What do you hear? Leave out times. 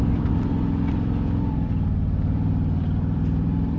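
Engine of a side-by-side UTV running at low trail speed, a steady drone heard from on board.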